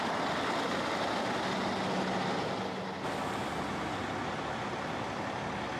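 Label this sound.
semi truck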